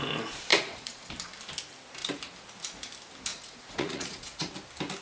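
Plastic clicks and snaps of a Transformers action figure being twisted and folded by hand, its joints and panels ratcheting into place in an irregular string of short sharp clicks, the sharpest about three-quarters of a second in.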